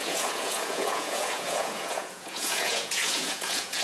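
A bare hand working oil into a wet egg, sugar and sesame-seed mixture in a bowl with a clawing motion, giving irregular wet squishing and swishing. It is loudest a little past halfway.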